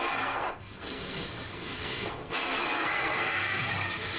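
Compressed helium hissing from a cylinder into a balloon in three bursts, each with a short break, the last one the longest.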